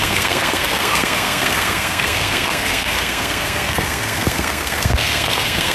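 A steady rush of water, with scattered light ticks and one low thump about five seconds in.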